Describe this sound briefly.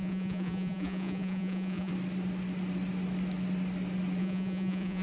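Oil sizzling in a steel pot as soya pieces fry, over a loud steady low hum.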